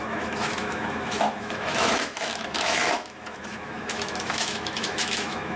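Plastic food packaging and a zip-top bag being handled on a kitchen counter: crinkling, with a few sharp taps or clicks about one and a half, two and three seconds in.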